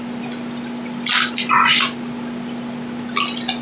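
A man's mouth and breath sounds: two short breaths about a second and two seconds in, then a few faint lip smacks near the end, over a steady low hum.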